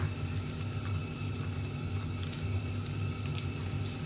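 Spatula stirring a thick, doughy grated-tapioca and coconut mixture in a glass bowl: soft squishing and scraping, over a low steady hum.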